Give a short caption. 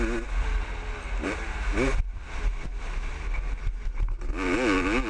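1996 Honda CR500's single-cylinder two-stroke engine pulling hard in bursts.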